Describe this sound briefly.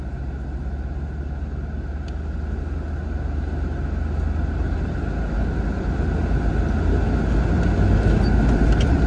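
Land Rover Discovery Td5 driving.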